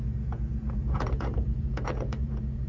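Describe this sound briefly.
Metal clinks and taps as a steel L bracket is handled and fitted onto bolts on a steel truck bed rail.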